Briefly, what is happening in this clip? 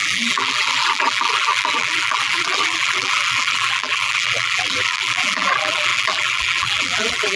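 Squash and okra sizzling in hot oil in a wide pan while a metal spatula stirs them, with frequent scrapes and clicks of the spatula against the pan.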